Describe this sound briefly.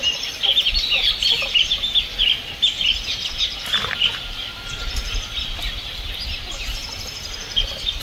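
Chickens clucking and peeping faintly, a steady chatter of short high calls throughout with an occasional lower cluck.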